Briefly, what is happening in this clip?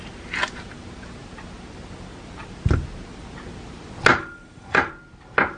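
Kitchen knife slicing a halved avocado on a wooden cutting board.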